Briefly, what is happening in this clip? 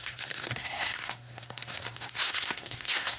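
A 2022 Topps Gypsy Queen baseball card pack being torn open.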